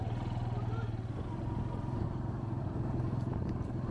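A vehicle engine running steadily close by, with a constant low drone and a rapid pulsing.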